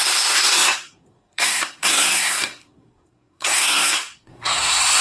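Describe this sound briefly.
Cordless drill spinning a small metal mechanical pencil clamped in its chuck.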